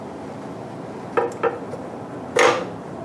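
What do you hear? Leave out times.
Short metallic clicks and clinks as the UV printer's metal carriage cover and its loosened screws are handled.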